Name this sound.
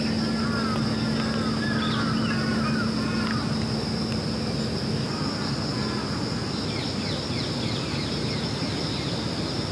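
insects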